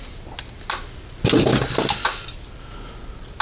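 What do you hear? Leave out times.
Small clicks and clatter of hands and pliers working crimped spade connectors and wires on a fence charger's plastic terminal block.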